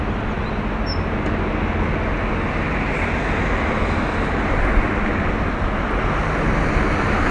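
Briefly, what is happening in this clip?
Road traffic running by over a steady low rumble.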